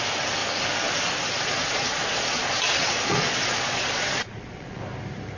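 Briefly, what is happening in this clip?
Steady hiss with a few soft taps and scrapes of a metal spoon spreading minced-meat filling along flattened dough.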